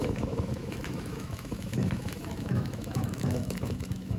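Leaf-wrapped sardines frying on a covered dosa griddle over a lowered flame: a steady soft sizzle with crackling.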